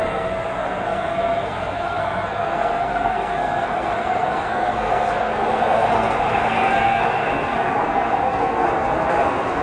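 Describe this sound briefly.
A Tokyu 3000 series electric train's Toshiba IGBT VVVF inverter and traction motors pulling away and accelerating.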